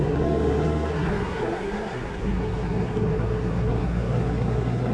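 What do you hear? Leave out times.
A 1981 Citroën 2CV's small air-cooled flat-twin engine heard from inside the open-roofed cabin as the car accelerates through the gears, with wind noise.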